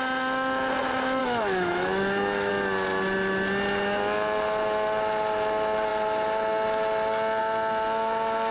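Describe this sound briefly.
RC plane's motor and propeller, heard from an onboard camera.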